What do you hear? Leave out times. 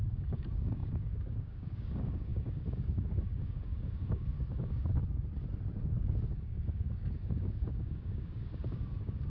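Airflow buffeting the camera microphone in paraglider flight: a steady, low rumbling wind rush, with a faint wavering whistle now and then.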